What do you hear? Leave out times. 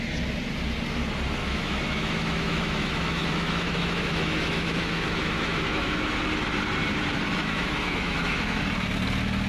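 Heavy diesel engines running steadily.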